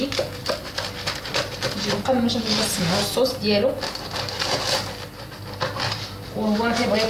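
A knife cutting through the baked crust of a stuffed flatbread on a wooden board, with scratchy scraping and small clicks, under a woman's soft intermittent speech.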